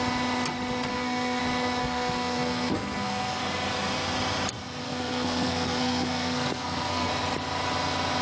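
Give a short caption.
Sawdust wood block making machine running: a steady motor hum with a few sharp knocks.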